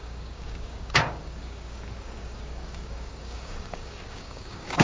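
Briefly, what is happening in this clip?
A hive lifter raising stacked wooden beehive boxes off their bottom board: scattered knocks and clanks.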